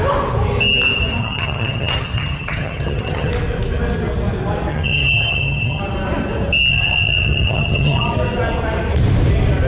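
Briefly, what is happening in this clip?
A volleyball being struck by players' hands in rallies, a string of sharp smacks, amid unintelligible voices in a large echoing hall. Several short high whistle blasts sound through it.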